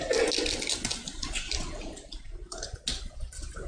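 Crinkling and clicking of plastic communion packaging being worked open by hand close to a microphone. It is louder at the start, then goes on as fainter irregular crackles, with one sharp click about two and a half seconds in.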